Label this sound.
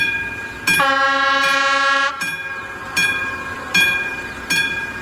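crossing bell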